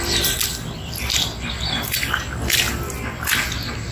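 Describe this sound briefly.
Bare feet squelching through soft wet mud in irregular steps.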